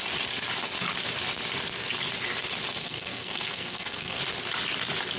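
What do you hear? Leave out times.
Pork bacon strips sizzling steadily in a nonstick frying pan.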